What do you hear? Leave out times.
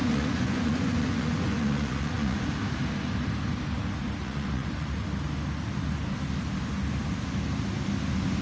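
A motor engine running steadily, its low hum shifting in pitch a couple of times.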